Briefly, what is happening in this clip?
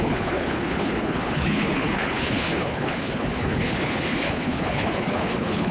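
Shrink-wrapping machine and heat-shrink tunnel of an egg-packing line running: a steady mechanical rumble and rattle.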